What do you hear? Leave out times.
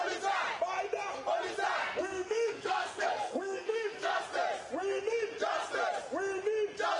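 A large crowd of marchers shouting together, many voices at once, loud and without a break.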